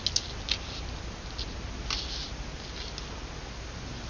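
A few light clicks and taps in the first second as a rhinestone chain and paper tags are handled on a tabletop, followed by a soft rustle of paper about two seconds in.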